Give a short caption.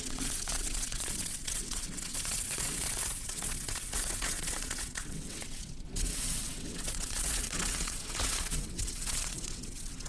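Bubble wrap crinkling and crackling as a layer of dried paint is peeled off it, close to the microphone: a dense, unbroken run of small crackles.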